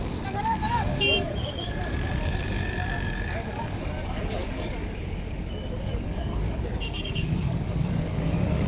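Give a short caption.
Busy street traffic with vehicles running and several short horn toots, under a steady background of voices talking.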